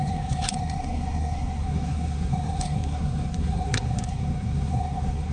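Steady low hum of a running engine under a constant high tone, with keys jingling a few times.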